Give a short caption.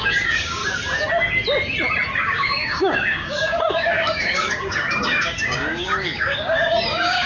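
Dense chorus of many caged songbirds singing at once, a white-rumped shama among them: overlapping whistles, chirps and harsh squawky calls with no pause.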